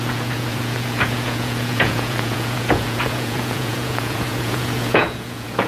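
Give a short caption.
Steady low hum of an early sound-film soundtrack.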